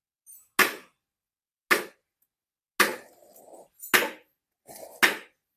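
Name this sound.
hammer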